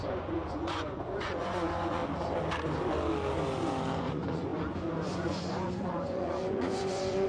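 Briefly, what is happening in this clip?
Tuned 1200 hp Nissan GT-R R35 race car with its twin-turbo V6 at full throttle.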